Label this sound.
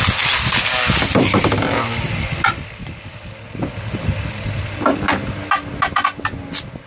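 spinning top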